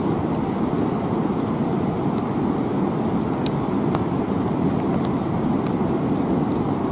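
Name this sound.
ambient noise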